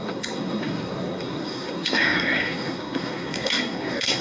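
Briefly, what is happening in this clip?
Crab leg shells cracking and snapping as they are broken and picked apart by hand. Irregular sharp clicks and crunches.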